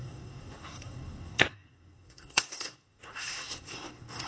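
Steel parts of an Eaton posi differential clinking against each other: two sharp clinks about a second apart. Then a stretch of metal sliding and rattling as a steel shaft is worked into the side of the case.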